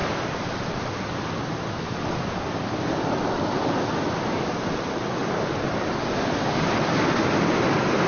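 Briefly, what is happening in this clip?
Ocean surf breaking and washing up a sandy beach: a continuous rush of white water that swells and eases as each wave comes in.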